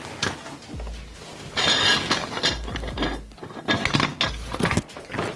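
Handling noise as a large parabolic softbox is fitted onto a studio light. Fabric and frame rustle through the middle, then a quick run of sharp plastic and metal clicks and clacks in the second half as the head is twisted onto the light's mount to lock it.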